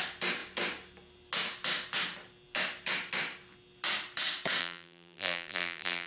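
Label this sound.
hammer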